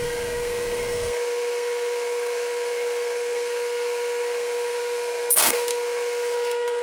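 A faint steady hum on one pitch with a fainter higher overtone, and a single short click about five and a half seconds in.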